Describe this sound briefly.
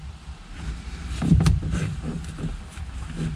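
Hands pressing and rubbing on cloth seat upholstery while working glue into a slash, with a low rumble of handling noise and a few soft knocks.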